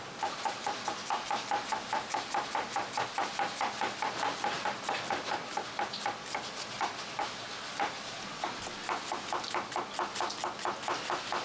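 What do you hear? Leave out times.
Kitchen knife slicing onions on a wooden cutting board.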